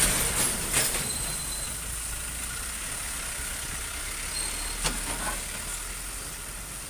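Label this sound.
truck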